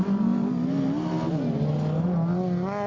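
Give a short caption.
Racing ride-on lawn mower engines running hard, their pitch climbing and dropping as the mowers accelerate and ease off around the dirt track.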